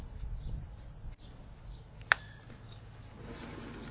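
A sharp click about two seconds in and a rustle of leaves near the end as potted nursery plants are handled on a wooden table, over a low steady outdoor rumble with faint bird chirps.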